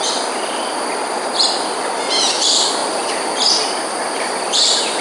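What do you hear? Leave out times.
Outdoor ambience of insects and birds: steady high-pitched insect buzzing over a constant low hiss.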